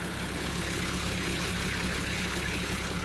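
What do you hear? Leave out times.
Nissan TD42 4.2-litre straight-six diesel in a 1990 Civilian bus idling steadily.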